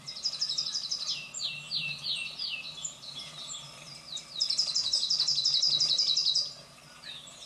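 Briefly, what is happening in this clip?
Wild songbirds at a winter feeder, heard from a television's soundtrack.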